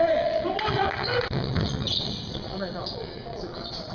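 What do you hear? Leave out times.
Basketball game on a hardwood gym floor: sneakers squeaking in short chirps and a basketball bouncing.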